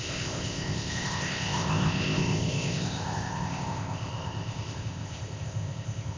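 A motor vehicle passing by, its engine hum growing louder to about two and a half seconds in and then fading away.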